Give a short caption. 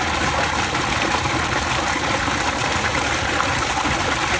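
Water pouring from a pipe into a pool, a steady splashing gush that does not change.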